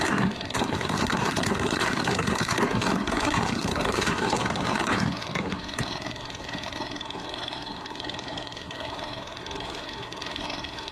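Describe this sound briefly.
The winding crank of a The Crown gramophone with a Thorens two-spring clockwork motor is turned to wind the springs.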